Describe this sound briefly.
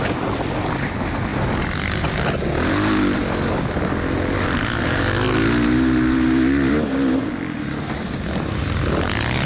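Dirt bike engine under hard riding, its pitch climbing with the revs and dropping back again and again as the throttle opens and closes.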